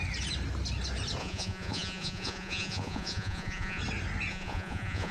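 Birds chirping in the background, with a few faint taps.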